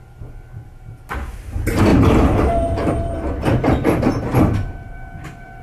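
Hankyu 8300 series train standing at a station: a hiss of air, then the passenger doors sliding open with a loud clatter of clunks and rattles lasting about three seconds. A faint steady hum of the stopped train follows.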